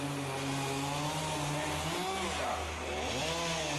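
Two-stroke chainsaw idling, its pitch swooping up and back down twice around the middle as the throttle is blipped.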